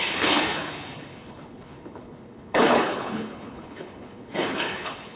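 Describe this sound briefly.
MIG welder tack-welding steel plate.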